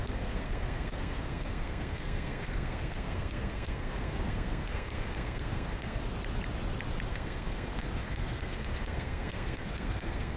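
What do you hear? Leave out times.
Scissors snipping hair: short, crisp snips coming in quick irregular runs with brief pauses between.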